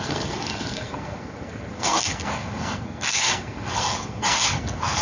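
A thin stream of water poured from a lota splashing down steadily, stopping about a second in as the pour ends. Several short, soft hissy sounds follow, spaced roughly half a second apart.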